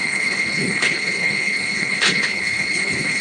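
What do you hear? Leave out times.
Crane's high-wind alarm buzzer sounding one steady high-pitched tone, the signal that the wind is above 21 m/s. Beneath it runs a low rumble, with scattered sharp clicks.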